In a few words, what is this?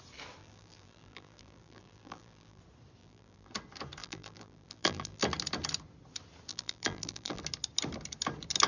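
wrench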